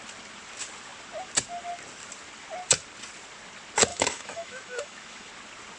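Shovel digging into stony ground: a handful of sharp knocks and scrapes as the blade strikes stones, the loudest around the middle.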